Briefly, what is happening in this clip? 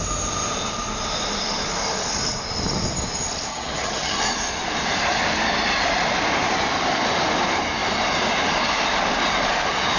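Container wagons of a freight train rolling past at speed: a steady rumble and roar of steel wheels on rail, with brief high wheel squeals now and then.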